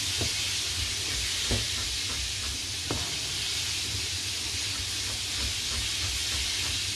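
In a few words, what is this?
frying food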